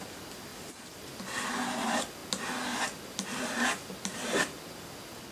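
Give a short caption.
Flat wooden spatula scraping and spreading urushi lacquer paste across a board: a series of about six faint, short scraping strokes.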